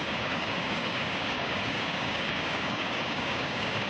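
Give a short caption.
River rapids rushing over rocks: a loud, steady roar of white water that does not change.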